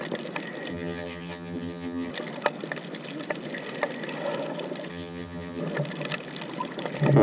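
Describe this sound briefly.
Underwater ambience picked up by a camera below the surface.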